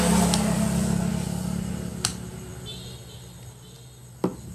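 A passing motor vehicle's hum swells and fades away over the first two seconds. A screwdriver clicks sharply three times against the screws and the aluminium heatsink of a set of voltage regulators, once about two seconds in and twice near the end.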